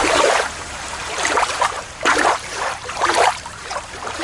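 Water gurgling and sloshing in several separate gurgles.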